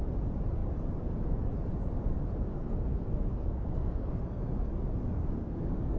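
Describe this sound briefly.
Steady, even low rumbling noise with no pitch, rhythm or change, heaviest in the bass and thinning toward the treble, like brown noise.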